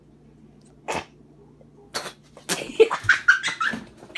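A boy's non-speech vocal noises as he tries the seasoned green bean: one sharp cough-like burst about a second in, then a rapid run of coughing and sputtering sounds in the last half.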